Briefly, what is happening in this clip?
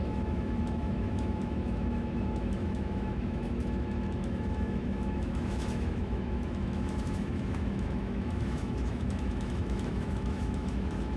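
Cabin noise inside an Airbus A350-900 rolling along the runway: a steady rumble from the engines and wheels, with a constant hum above it.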